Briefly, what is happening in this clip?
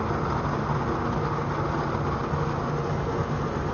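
Homemade waste-oil burner stove running: a steady rushing rumble of the air-fed flame in the burner pot.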